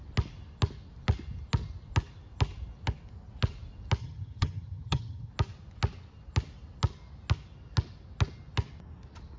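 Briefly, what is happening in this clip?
Basketball dribbled on an outdoor concrete court.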